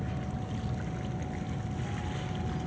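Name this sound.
crane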